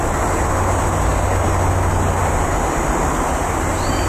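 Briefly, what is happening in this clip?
Steady outdoor ambience: a continuous high-pitched insect drone over a broad background hiss and low hum.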